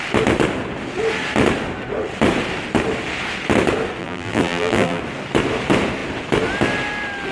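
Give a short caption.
Fireworks display.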